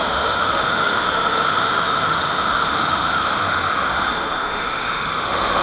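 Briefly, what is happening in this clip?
High-speed dental handpiece running with a high whine and a steady hiss, its pitch rising and falling as the bur works the filling.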